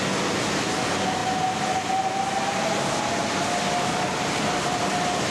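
Kitakyushu Monorail straddle-beam train, rubber-tyred, running through the station without stopping: a loud, steady running noise, with a whine that sets in about half a second in, falls slightly in pitch and fades out near the end.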